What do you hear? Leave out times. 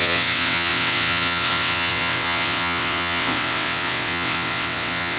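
Miele C3 Complete canister vacuum cleaner running at full power with its turbo brush, a steady rushing noise with a faint whine, as the brush is pushed forward and pulled back over carpet strewn with rice, couscous and sawdust.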